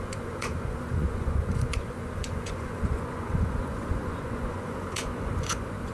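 Pressure flaking a stone biface with a pointed hand flaker: about five sharp clicks, each a flake popping off the edge, spaced a second or more apart, over a low rumble of handling.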